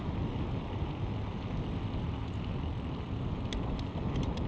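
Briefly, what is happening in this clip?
Wind buffeting the microphone of a handlebar-mounted action camera as a mountain bike rolls along a paved trail, a steady loud rumble.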